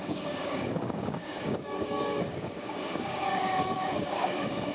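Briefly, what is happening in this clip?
Rolling noise of trains on parallel tracks, heard from aboard a moving carriage: a Pacific National hopper freight train with its NR-class diesel locomotive runs close alongside.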